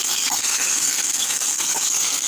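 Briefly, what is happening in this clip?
Eggplant omelette with egg and corned beef frying in hot oil in a pan: a steady sizzle, with a few faint clicks.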